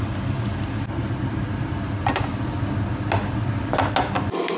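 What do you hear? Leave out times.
Sugar-and-water syrup boiling in an aluminium pot on a gas burner as it caramelizes, over a steady low hum.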